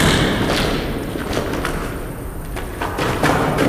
Maribor, Koroska cesta, Vinarjski potok - Jamming with location / another triggering acoustics session
No artificial processing, just playing with interesting naturally occuring echoes of a sub street passage. Part II - more stomping.